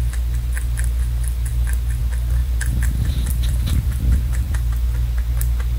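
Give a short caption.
A rabbit chewing hay.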